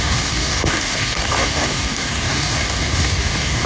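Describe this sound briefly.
Light rain falling steadily, with scattered sharp ticks.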